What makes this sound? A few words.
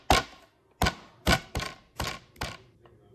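knocks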